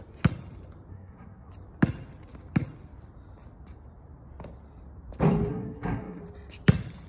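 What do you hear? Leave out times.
Basketball bouncing on an outdoor hard court, in irregular single bounces and short runs of dribbles. Three louder impacts ring briefly as shots strike the hoop.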